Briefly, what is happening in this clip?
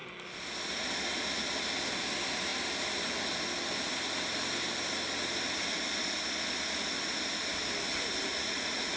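Small electric draught fan on a tin chimney extension, drawing the fire of a coal-fired Gauge 3 live-steam locomotive while steam is raised. It runs as a steady whirring hiss with a faint high whine.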